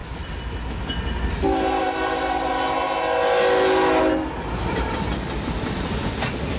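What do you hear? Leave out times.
Locomotive air horn sounding several tones at once.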